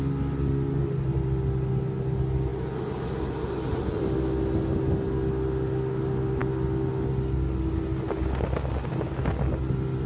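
Motorboat engine running steadily under way, holding an even pitch, with a rougher stretch about three seconds in and a few light knocks about three-quarters of the way through.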